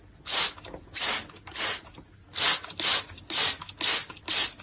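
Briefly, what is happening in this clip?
Hand trigger spray bottle squirted again and again at bathing cockatiels.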